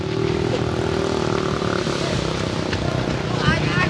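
An engine running steadily at a constant pitch over a broad rumbling noise, with faint shouting near the end.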